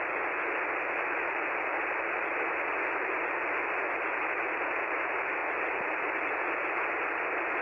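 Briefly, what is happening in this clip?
Steady hiss of band noise from an HF ham transceiver tuned to 40-metre single sideband, with no station talking.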